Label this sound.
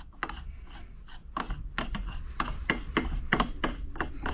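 bolts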